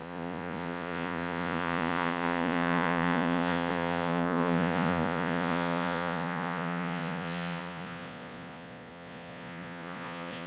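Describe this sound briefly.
Porsche 997 GT3 RS 4.0's flat-six engine through an Akrapovic exhaust. It passes by.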